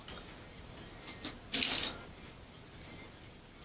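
A few light clicks and then a short plastic clatter about halfway through, as clear plastic mixing cups are picked up and set down on a tabletop.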